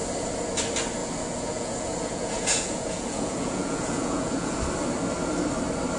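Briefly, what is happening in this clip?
Steady roar of a commercial kitchen's extractor hood and gas wok range running.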